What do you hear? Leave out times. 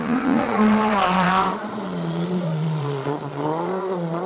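Rally cars driven hard on a stage, engines revving high and falling back over and over with gear changes and lifts.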